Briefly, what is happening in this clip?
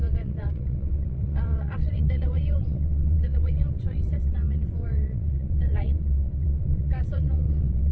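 Steady low rumble of a car's engine and tyres on the road heard from inside the cabin while driving, under a woman talking throughout.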